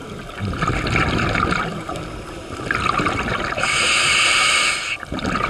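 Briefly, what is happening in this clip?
Scuba diver breathing underwater through a regulator.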